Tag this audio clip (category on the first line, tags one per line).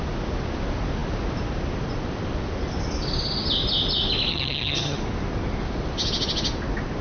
Soundscapes > Nature
Birds
Field-Recording
Forest
Nature